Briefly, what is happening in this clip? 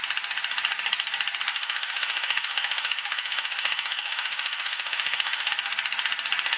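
Battery-powered Botoy ForceBot toy robots running, their motor-driven plastic gearboxes making a steady mechanical gear chatter.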